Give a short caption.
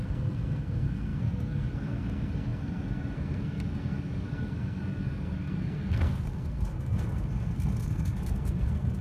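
Jet airliner heard from inside the cabin on final approach.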